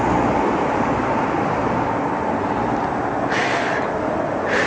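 Steady urban street background noise with a faint steady tone through it, and two short hisses a second apart near the end.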